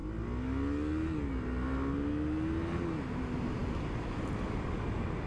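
Husqvarna Svartpilen 200's single-cylinder engine pulling away and accelerating. The pitch rises, drops at an upshift about one and a half seconds in, climbs again and drops at a second upshift about three seconds in, then holds steady. Wind rush grows as the speed builds.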